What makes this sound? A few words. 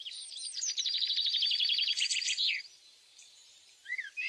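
birds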